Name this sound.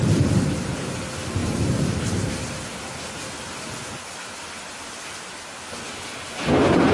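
thunderstorm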